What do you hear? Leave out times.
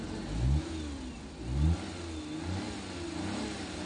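Freshly rebuilt Suzuki K6A three-cylinder engine running and revved by hand at the throttle linkage.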